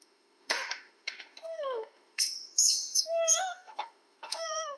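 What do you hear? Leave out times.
Young macaques squeaking and making short calls, several sliding down in pitch.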